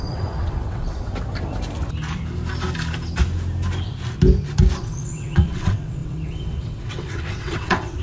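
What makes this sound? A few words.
basin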